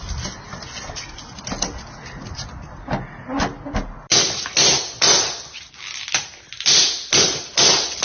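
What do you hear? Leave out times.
A low rumble with a few faint clicks.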